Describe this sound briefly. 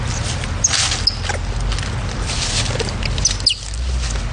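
Several short, high-pitched animal squeaks.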